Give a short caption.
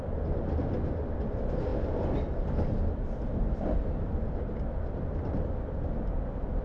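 CPTM series 2100 electric multiple unit running at speed, heard from inside the carriage: a steady rumble of wheels on rails and running gear.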